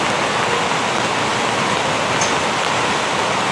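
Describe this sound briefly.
Steady hiss of water.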